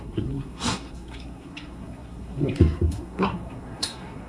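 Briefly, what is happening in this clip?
Close-miked mouth sounds of chewing food, with scattered wet clicks and smacks.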